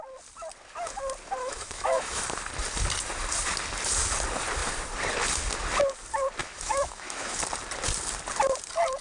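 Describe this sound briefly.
Beagles giving tongue on a rabbit's scent.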